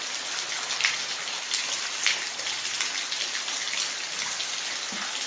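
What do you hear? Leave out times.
Soft rain falling steadily: an even hiss with the clicks of single drops striking here and there.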